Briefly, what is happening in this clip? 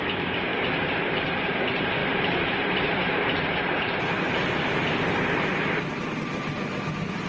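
Soap-making machinery running: a steady mechanical din with a low motor hum.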